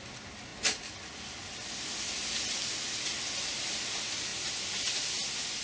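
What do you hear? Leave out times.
Light clicks and knocks as a cargo trike's 3D-printed PLA double wishbone suspension and steering are worked by hand.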